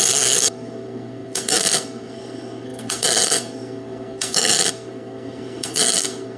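Wire-feed (MIG) welder arc on a steel truck frame: a continuous bead stops about half a second in, then four short stitch welds follow about every second and a half, each starting with a sharp pop. A steady machine hum runs underneath.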